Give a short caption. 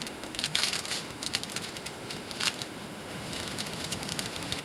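A plastic snack packet being handled and opened: faint, irregular crinkling and crackling.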